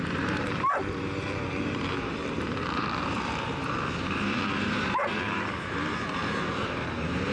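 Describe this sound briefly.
Vintage motocross motorcycles racing, several engines revving up and down in pitch as they work around the track.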